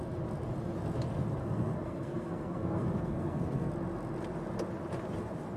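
Inside the cabin, a 2016 Hyundai Sonata's four-cylinder engine and tyre noise during gentle acceleration, a steady hum with a slight swell in the middle. The engine is held to low revs in limp mode, the throttle cut back by a knock-sensor fault, yet it runs smoothly with no audible misfire.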